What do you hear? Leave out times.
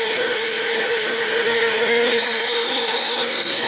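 Table saw running with a steady whine from its spinning blade.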